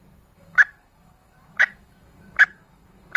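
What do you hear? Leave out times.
Female green junglefowl calling.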